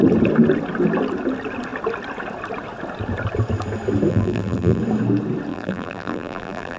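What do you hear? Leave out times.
Scuba regulator exhaling.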